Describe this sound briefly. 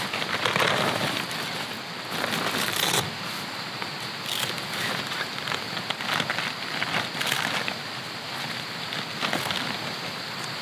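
Clear urethane tent window panel crinkling and crackling as it is handled and pressed onto the tent's velcro strips, many short crackles over a steady rush of flowing water.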